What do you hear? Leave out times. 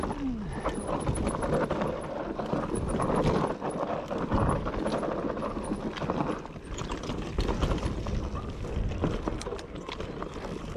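Riding noise from a Whyte E180RS electric mountain bike on a rough dirt and gravel trail: tyres crunching over stones, with frequent rattles and knocks from the chain and frame over bumps. Wind buffets the microphone throughout.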